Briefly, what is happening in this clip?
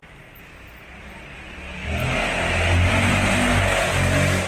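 Street traffic.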